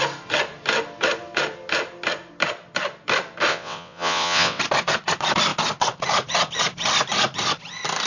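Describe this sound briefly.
DeWalt angle grinder in a cut-off stand cutting through a metal T-track.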